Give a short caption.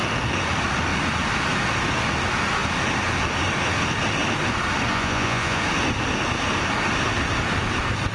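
Skydiving freefall wind rushing over a helmet-mounted action camera.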